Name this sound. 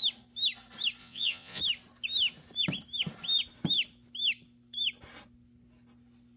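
chick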